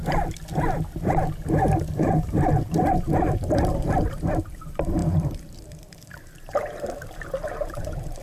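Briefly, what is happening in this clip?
Underwater sound of a freediver swimming.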